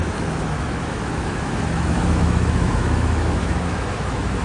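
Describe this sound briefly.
City street traffic: cars passing and pulling away through an intersection, over a steady low rumble.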